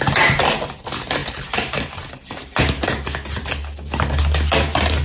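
A deck of round oracle cards being shuffled by hand: quick runs of papery clicks and rustles that start and stop several times.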